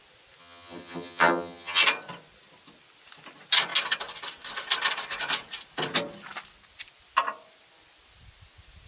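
Light metal clicks and rattles from a bolt and knob being fitted to a steel garden-shredder discharge chute, in scattered short bursts. The busiest stretch runs from about three and a half to six seconds in.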